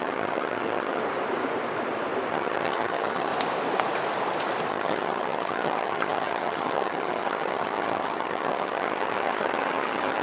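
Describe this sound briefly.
Shallow, stony stream flowing steadily, an even rushing of water over stones.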